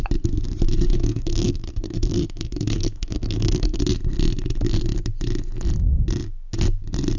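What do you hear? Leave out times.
Long acrylic fingernails and fingertips scratching directly on the bare metal mesh grille of a Blue Yeti USB microphone, heard close-up as a deep, rumbling scrape.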